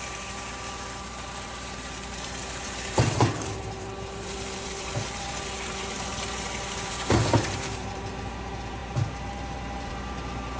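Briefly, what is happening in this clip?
Putzmeister concrete line pump running steadily while it cycles bentonite slurry through its hopper.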